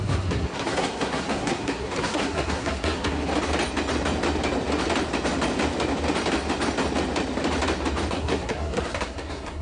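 A loud, dense clattering noise made of many rapid knocks, like a train running on rails.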